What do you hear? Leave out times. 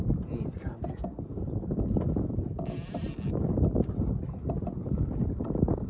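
Wind on the microphone and sea noise around a small boat.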